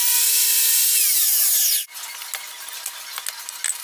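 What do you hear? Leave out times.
Miter saw running.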